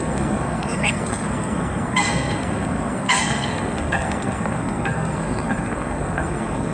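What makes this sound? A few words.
animal call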